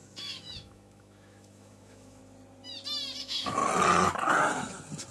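Small white dog guarding a toy in its mouth, giving two short spells of high, wavering whining cries, then a louder, rougher grumble for over a second when a hand touches it.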